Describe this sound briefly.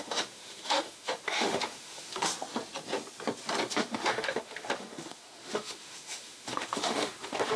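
Plastic nose-section fairing of a BMW R1250GS being worked into place by hand.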